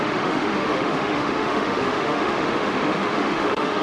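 Steady background noise: an even, unchanging hiss with no distinct events.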